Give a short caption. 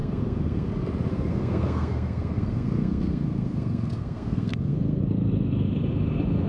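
Road traffic: motorcycles and cars running past on the road, a steady engine drone.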